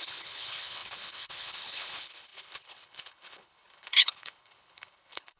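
Electric rotary polisher with a soft mop running on wet car paintwork, a steady high hiss that stops about two seconds in. After it come a few light clicks and one short, loud high squeak a little past three and a half seconds in.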